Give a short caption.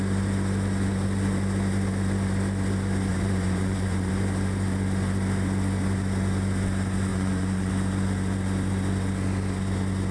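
A steady, low vehicle engine drone that holds one pitch, with no revving or change in level.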